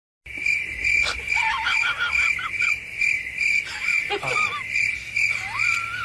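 A steady high chirping that pulses about two to three times a second, like a chorus of calling insects, starting about half a second in. Short wavering calls rise and fall over it around the middle, and a longer warbling call comes near the end.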